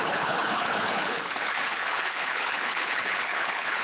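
Studio audience applauding: the clapping starts suddenly and holds steady.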